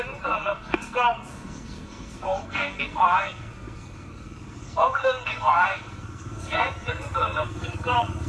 Speech > Solo speech
Phụ Kiện Điện Thoại, Ốp Lưng Điện Thoại, Dán Kính Cường Lực King Công
Man sell stuff for smart phone. Record use iPhone 7 Plus 2025.02.26 17:06
business, sell, smart-phone